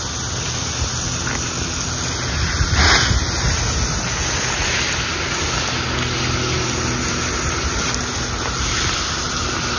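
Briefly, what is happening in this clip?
Garden hose spray nozzle hissing steadily as water sprays onto asphalt roof shingles in a water test for leaks.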